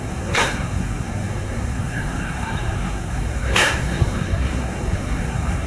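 Two sharp cracks of golf clubs striking balls on a driving range, about three seconds apart, over a steady low hum.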